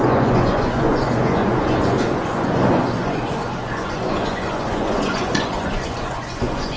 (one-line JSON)
{"title": "Gassen in Caviano, Tessin CH", "date": "2010-12-25 14:10:00", "description": "Caviano, Tessin, Kastanienwälder, verwunschene Gassen, Brunnengeplätscher, Schritte, Nachsaisonatmosphäre", "latitude": "46.11", "longitude": "8.77", "altitude": "302", "timezone": "Europe/Zurich"}